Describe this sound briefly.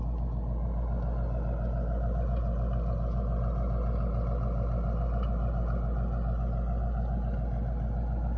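Ford 302 small-block V8 idling steadily and deep through its exhaust, still warming up after a cold start; as it warms it idles higher by itself.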